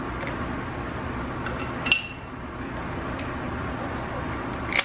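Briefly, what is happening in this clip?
Steel wrench and clamp parts clinking against the shaper's work-holding setup as the hold-down clamps are loosened and lifted off, with two sharp ringing metal clinks.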